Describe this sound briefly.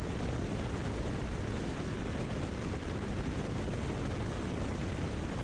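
Single-engine high-wing light airplane's piston engine and propeller running steadily at climb power just after takeoff, with a deep drone and wind rushing over a camera mounted outside on the airframe.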